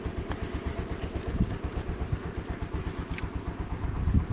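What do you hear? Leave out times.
Small motorcycle engine idling with a steady, even putter.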